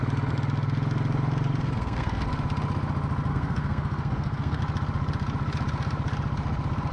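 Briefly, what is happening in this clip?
Motorcycle engine running steadily on the move, with road and wind noise. The engine note changes a few times.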